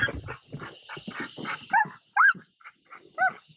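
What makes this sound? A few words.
dog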